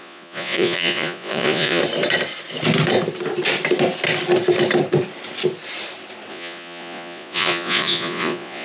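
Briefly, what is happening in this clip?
Irregular clatter of small hard items clicking and knocking together as a child handles food and puts it into a pot, in several bursts with short pauses between.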